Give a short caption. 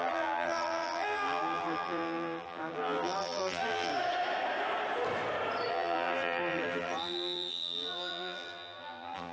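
Voices calling out across a large, echoing gym while a basketball bounces on the wooden court during play.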